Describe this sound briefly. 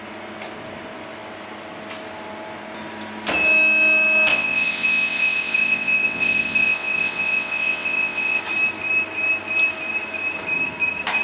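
Hydraulic skateboard deck transfer press starting up and running as a deck is fed under its heated transfer wheel.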